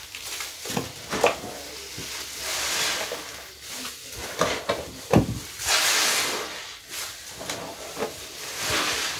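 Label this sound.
sponge squeezing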